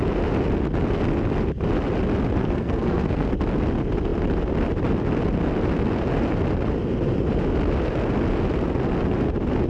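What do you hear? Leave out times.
Loud, steady rushing of airflow buffeting the microphone during paraglider flight.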